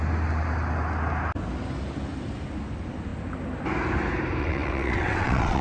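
Wind and road noise from riding on a street, changing abruptly twice as the clips switch, with a steady tone in the last few seconds.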